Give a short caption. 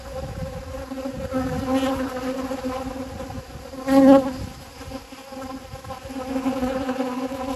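Honeybees buzzing as they forage for pollen.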